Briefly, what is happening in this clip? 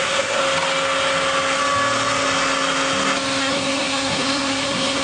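CNC router running a slow surfacing pass over a wooden slab: a steady machine whine with a constant pitch over a noisy cutting hiss and an uneven low rumble.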